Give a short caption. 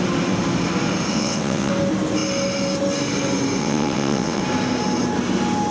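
Comeng suburban electric train running in along the platform: a steady rumble of wheels on rail with several whining tones that slowly fall in pitch as it slows, and faint higher squealing from the wheels.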